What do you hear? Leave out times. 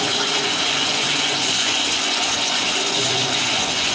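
Spiced curry gravy sizzling and bubbling steadily in a frying pan: an even hiss.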